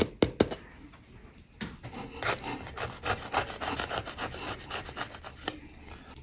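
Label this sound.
knife cutting bread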